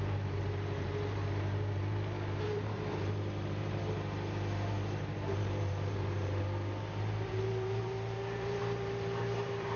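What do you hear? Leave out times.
Bobcat skid-steer loader's diesel engine running steadily, heard from the operator's cab, with a pitched whine over the engine note as it drives and works.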